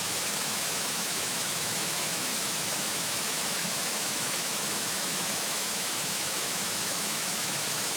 Walking Holme Bilberry Sinkhole
Hovering in the centre of the sinkhole.
Kirklees, UK, 19 April 2011, 11:30